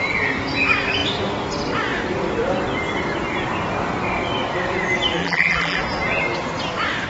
August-Bebel-Straße 12, 06108 Halle (Saale), Deutschland - Saturday early Morning, birds awake, city waking up
A long early morning in the city of Halle, the recording starting at 4:29 and lasting for about 40 minutes. There is the general city hum with a Blackbird dominating over other birds, occasional cars, few people and an airplane.
4 June, 04:29